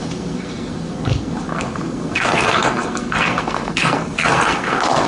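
Liquid splashing and sloshing in a plastic tumbler as the cup is handled, in irregular spurts through the last three seconds, after a soft low thump about one and a half seconds in.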